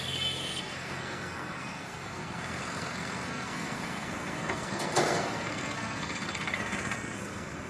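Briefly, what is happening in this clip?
Road traffic on a busy seafront road.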